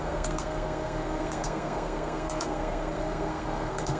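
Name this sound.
control clicks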